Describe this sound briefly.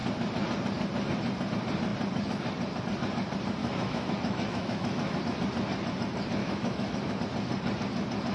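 Guoyi GY-25 25-ton high-speed punch presses stamping parts from coiled metal strip: a steady, dense, rapid clatter of strokes over a low hum.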